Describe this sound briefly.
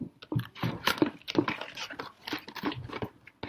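Cardboard box and packaging crackling and rustling as the box is worked open and the ball inside is pulled out. A few faint clicks come first.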